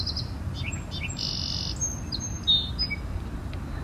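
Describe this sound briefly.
Garden birdsong.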